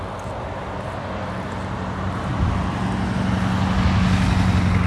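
A pickup truck driving past on the road, its engine hum and tyre noise growing louder over the last few seconds.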